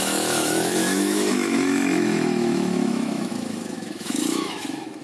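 Yamaha motorcycle engine revving as the bike pulls away, its pitch rising through the gears, then fading as it rides off into the distance.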